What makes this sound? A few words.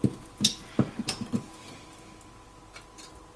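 screwdriver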